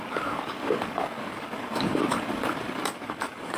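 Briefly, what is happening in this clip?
Close-miked chewing and biting of dry clay: dense crunching and crackling with many sharp clicks.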